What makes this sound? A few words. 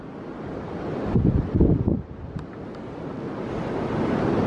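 wind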